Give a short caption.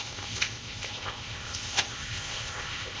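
Puris deep-frying in hot oil in a karahi: a steady sizzle as a metal slotted spoon stirs through the oil, with a few sharp clicks.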